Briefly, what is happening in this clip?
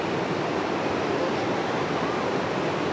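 Ocean surf breaking on a beach, a steady wash of noise with no distinct single waves standing out.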